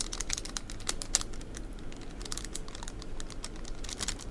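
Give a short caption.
A diamond painting pen tapping drills onto the sticky canvas, making a quick, irregular run of light clicks and ticks, like typing, with some crinkling.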